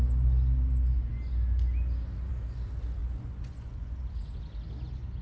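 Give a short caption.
Street ambience.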